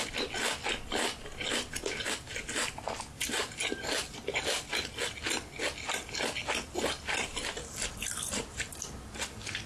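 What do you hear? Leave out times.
Close-miked chewing: wet smacking and crunching mouth sounds in quick succession.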